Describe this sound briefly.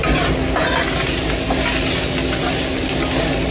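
Steady sizzle of food frying on a hot flat-top griddle.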